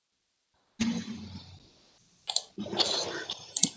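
A few sharp clicks and brief rustling noise from a video-call microphone, starting suddenly after dead silence about a second in.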